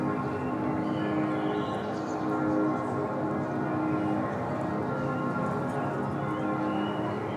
Soundscapes > Urban
Switzerland Bern church bells children birds
The church bells of Bern, with sounds of nearby children playing, birds singing, and occasional traffic. Recorded 26 April 2025 with Clippy EM272s.
bells, traffic, city, people, street, field-recording, children